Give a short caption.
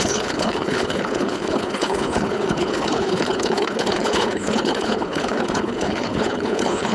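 Engine of the rail speeder SPM 4735 running steadily as the car rolls slowly along the track, with a few sharp clacks along the way.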